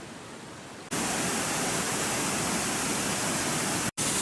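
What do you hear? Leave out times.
Water pouring over a stepped concrete weir and rushing down the river channel in high flow: a steady, loud rush of falling water. It changes abruptly several times between shots.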